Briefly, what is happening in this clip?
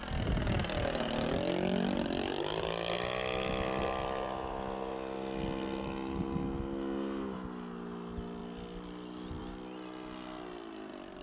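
Saito FG-21 single-cylinder four-stroke petrol engine running without a muffler on a radio-controlled Piper Cub model.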